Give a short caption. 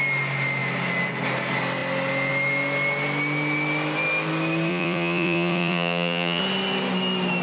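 Porsche 996 Cup car's flat-six engine at racing speed, heard from inside the cockpit.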